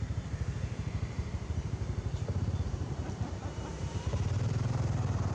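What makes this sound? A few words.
road traffic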